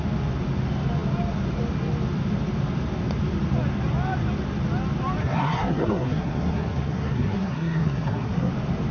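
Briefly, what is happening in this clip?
Steady low outdoor rumble at a cricket ground.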